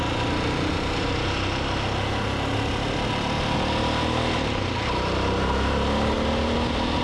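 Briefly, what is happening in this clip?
Small motorcycle's engine running while riding in city traffic, rising in pitch as it accelerates a couple of times, with road and wind noise.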